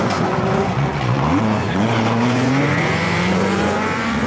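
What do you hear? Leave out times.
Volkswagen Golf rally cars at full throttle, engines revving up and down through gear changes, in clips cut one after another.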